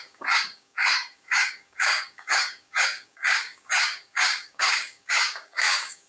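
Wooden pepper mill grinding peppercorns, twisted back and forth in a steady rhythm of about two short grinding strokes a second.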